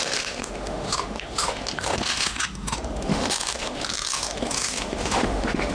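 Close-miked eating of a chocolate ice-cream crepe: repeated irregular bites and crunches with chewing and wet mouth sounds.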